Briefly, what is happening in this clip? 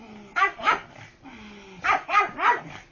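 Pug barking excitedly, sharp barks in quick runs of two or three with short pauses between.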